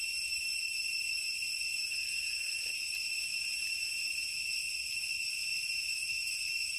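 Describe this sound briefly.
Steady high-pitched insect drone from the surrounding forest.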